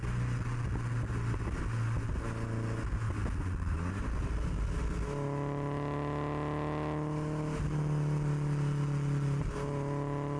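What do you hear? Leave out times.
1969 Alfa Romeo Spider 1750's twin-cam four-cylinder engine running through an Alfaholics aftermarket exhaust at road speed, heard from the open cockpit with wind rushing past.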